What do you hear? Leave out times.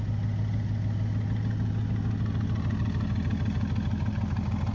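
Chevrolet LS7 7.0-litre V8 idling steadily through side-exit exhaust pipes, a constant low rumble.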